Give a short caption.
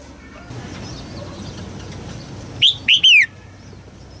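Red-whiskered bulbul calling.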